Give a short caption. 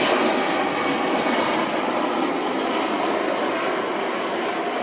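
Airbus A320 jet engines running at takeoff power during the takeoff roll: a steady jet noise with a thin whine, slowly growing quieter as the airliner moves away down the runway.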